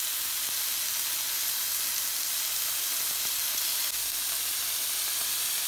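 Marinated lamb cubes on wooden skewers sizzling steadily on a hot ridged grill pan.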